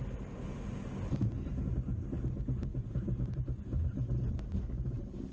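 Car driving at about 40 km/h on a wet low-grip practice surface: a steady low rumble of engine and tyre noise that falls away near the end as the car brakes hard.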